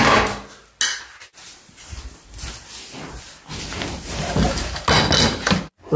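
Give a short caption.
Scattered knocks and clatters of kitchenware as soup is ladled from a pot into a plate and the plate is handled.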